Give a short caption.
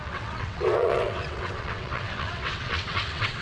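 Victorian Railways R class 4-6-4 steam locomotive R761 working a train, its exhaust beating in a quick, even rhythm.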